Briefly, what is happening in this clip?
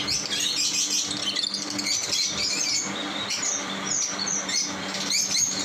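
A flock of small caged finches chirping and twittering, with wing flutters as birds flit between perches.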